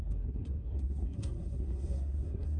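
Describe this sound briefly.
Car interior noise while driving.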